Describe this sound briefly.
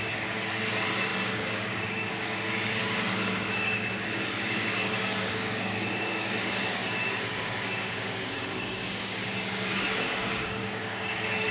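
Sebo X4 upright vacuum cleaner running steadily on carpet, a constant motor hum with a high whine and small swells in loudness as it is pushed back and forth.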